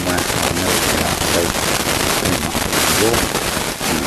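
Small packets of parts being handled: irregular crinkling and rustling of packaging, with a brief murmur of voice near the end.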